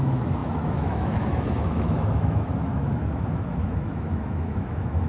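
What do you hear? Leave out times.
Steady rumble of street traffic from passing motor vehicles.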